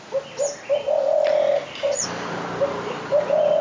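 A dove cooing: a phrase of a few short coos running into a longer held coo, given twice, with a couple of brief high chirps from a smaller bird.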